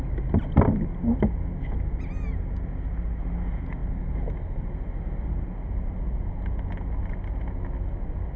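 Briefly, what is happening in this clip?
1994 Sea-Doo GTX personal watercraft's two-stroke engine running steadily at low throttle, on bare carburettors with no flame arrestor or intake box.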